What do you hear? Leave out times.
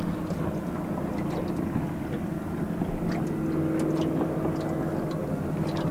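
Engines of high-powered ski-racing speedboats running out on the water, a steady droning hum.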